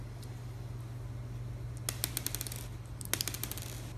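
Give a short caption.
Small plastic clicks as the two halves of a Cheerson CX-10 nano quadcopter's plastic shell are prised apart by hand.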